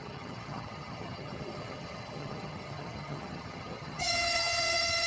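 Steady background hum at the platform. About four seconds in, the EP1M electric locomotive sounds its horn: one loud, high-pitched, steady blast, the signal for the train's departure.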